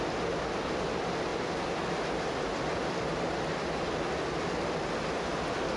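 Steady rush of water in a flooded drain channel, mixed with falling rain, an even hiss without breaks.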